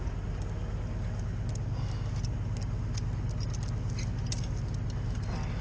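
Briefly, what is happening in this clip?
Bucket truck engine running steadily while the boom swings.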